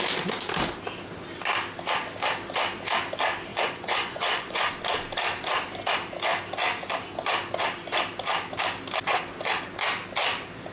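Hand pepper mill twisted over a bowl of flour: an even run of gritty grinding clicks, about three a second, for roughly nine seconds. A single sharp knock follows near the end.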